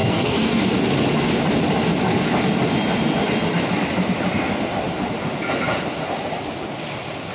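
JR 205 series electric commuter train running past and away along the rails, its wheel-and-rail noise fading steadily as it recedes.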